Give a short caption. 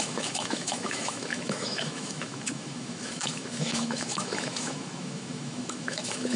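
A dog licking a person's face close to the microphone: soft, wet mouth clicks and smacks come irregularly throughout.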